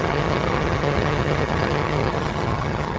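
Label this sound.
truck engine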